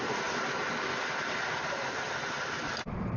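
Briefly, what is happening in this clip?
Vehicle noise.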